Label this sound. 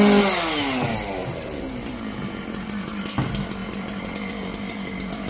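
chainsaw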